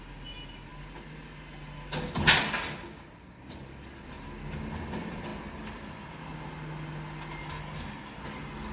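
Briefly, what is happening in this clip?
Rear-loader garbage truck's engine and hydraulic bin lifter running as a wheelie bin is raised and tipped into the hopper.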